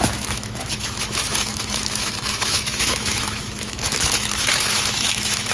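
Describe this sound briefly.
Plastic packaging crinkling and rustling as it is handled: a strip of small sealed plastic bags of diamond-painting drills and a plastic-wrapped canvas.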